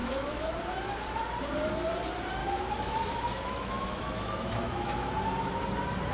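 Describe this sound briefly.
Mitsubishi GTO-thyristor VVVF inverter of a JR East 209 series 3000 motor car whining in several rising tones as the train accelerates, heard from inside the car. The pitch climbs steadily.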